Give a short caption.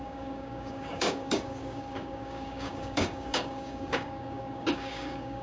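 Air hockey mallets and puck clacking sharply and irregularly, with quick rallies of several hits in a row, over the steady hum of the table's air blower.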